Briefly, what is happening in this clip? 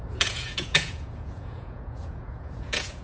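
Metal backsword blades clashing in fencing exchanges.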